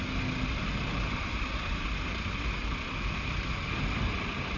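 Sportfishing boat's engine running steadily, with wind and water noise.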